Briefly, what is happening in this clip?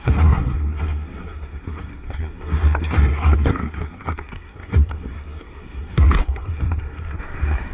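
Fast river water rushing and splashing around a kayak, with irregular sharp slaps of paddle strokes and waves breaking over the bow, over a steady low rumble.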